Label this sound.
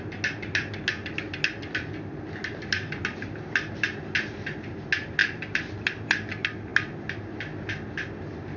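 clicks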